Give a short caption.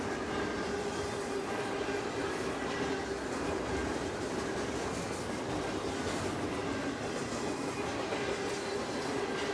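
Double-stack intermodal container train rolling past close by: a steady rush and rattle of steel wheels on the rails, with clickety-clack over rail joints and a steady humming tone underneath.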